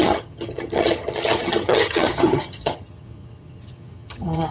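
Costume jewelry (beads, chains and small metal pieces) clinking and clattering together as it is handled and picked through: a quick run of clicks for about three seconds, then it stops.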